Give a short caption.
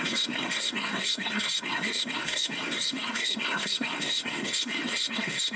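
Engraving machine cutting a picture or message into a stainless steel necklace pendant.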